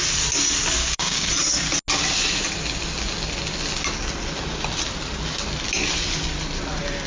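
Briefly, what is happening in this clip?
Soya chunks frying with a steady sizzle in an iron kadai while a steel spatula stirs and scrapes them.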